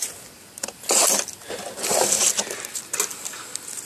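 Footsteps scuffing on asphalt roof shingles: a few irregular scrapes and knocks, the loudest about a second in.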